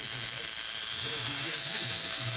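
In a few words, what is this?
tattoo machine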